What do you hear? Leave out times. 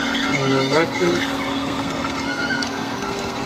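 Spinning reel's drag squealing in a few wavering bursts as a hooked fish pulls line against the bent rod, over a steady low hum.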